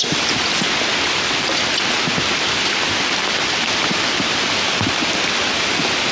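Steady rain falling on stone and leaves, an even hiss with scattered drop ticks. A short, sharp sound comes right at the start.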